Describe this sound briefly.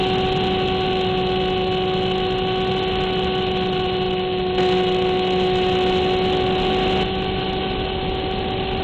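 Versa RC plane's motor and propeller running at a steady throttle in flight: a steady whine with overtones over a wind rush, picked up by a camera riding on the plane.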